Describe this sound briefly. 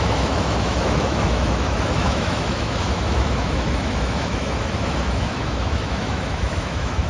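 Small waves breaking and washing over a rocky, cobbled shore: a steady, even rush of surf.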